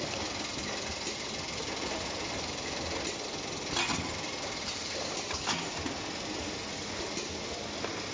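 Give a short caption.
Rotary cup filling and film-sealing machine running: steady mechanical noise with a hiss, and several sharp clacks at irregular intervals as the machine cycles.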